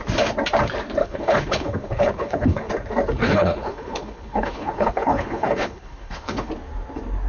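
Irregular clicks, taps and rattles of an Absima Sherpa RC rock crawler's hard plastic body and chassis being handled.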